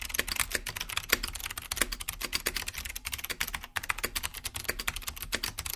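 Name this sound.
computer keyboard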